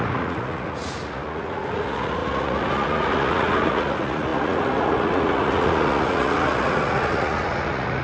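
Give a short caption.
Heavy trucks driving past one after another, their diesel engines and tyres swelling and fading with each pass.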